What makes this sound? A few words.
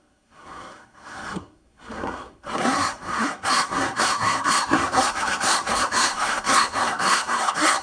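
hand saw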